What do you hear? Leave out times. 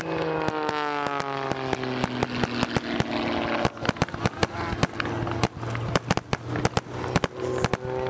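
Aerial fireworks going off in a rapid, unbroken string of bangs and crackles.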